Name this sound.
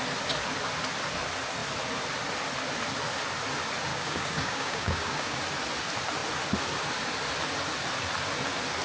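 stream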